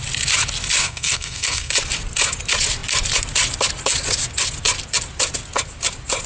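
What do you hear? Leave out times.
Cleaver chopping spring onions on a thick round wooden chopping block.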